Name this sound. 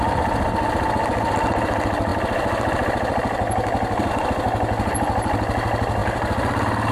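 motorcycle engine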